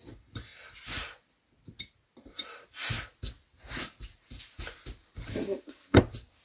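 Hand carving tool cutting into wood: a run of short, irregular scraping and slicing strokes, with a sharp knock about six seconds in.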